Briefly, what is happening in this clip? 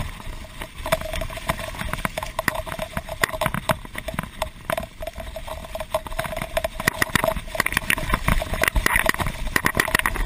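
Mountain bike descending a rough trail covered in fallen leaves: a dense, irregular run of rattles and knocks from the bike over the hiss of tyres rolling on leaves and dirt.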